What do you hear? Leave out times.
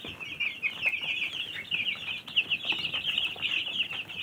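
Dozens of young chicks, many of them broiler meat-bird chicks, peeping all at once in a dense, high-pitched chorus of overlapping cheeps, with a couple of soft low thumps.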